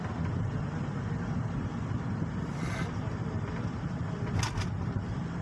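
Steady low road and engine rumble of a car driving at highway speed, heard from inside the cabin. There are a couple of brief sharp ticks about four and a half seconds in.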